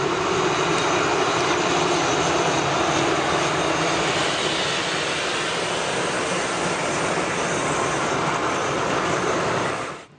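Alstom AD24C diesel-electric locomotive running loud and steady as it passes, with its passenger coaches rolling along the rails behind it; the sound cuts off abruptly near the end.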